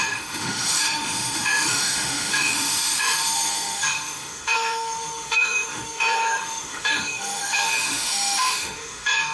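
East Broad Top No. 16, a narrow-gauge 2-8-2 steam locomotive, moving off slowly with a steady rhythm of exhaust beats, about one and a half a second, over steam hissing from around its cylinders.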